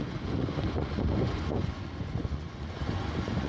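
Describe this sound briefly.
Motorcycle engine running as the bike rides along, with wind buffeting the microphone.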